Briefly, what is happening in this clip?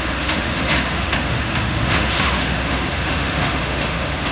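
Caterpillar 320C hydraulic excavator's diesel engine running steadily as it digs.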